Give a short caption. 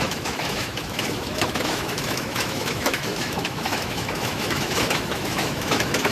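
Rain mixed with small hail pattering densely on an outdoor tiled floor, a steady hiss of countless fine impacts.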